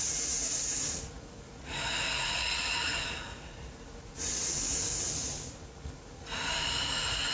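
A woman breathing slowly, deeply and audibly during a held yoga pose: two full in-and-out breaths, each breath a long airy rush of one to two seconds.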